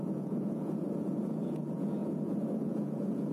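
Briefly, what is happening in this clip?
Cabin noise of a Let L-410 UVP-E20's twin turboprop engines and propellers through the landing, from low final approach to the runway roll.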